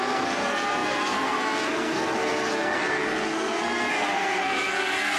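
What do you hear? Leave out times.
A pack of lightning sprint cars racing, several high-revving engines overlapping, their pitch rising and falling.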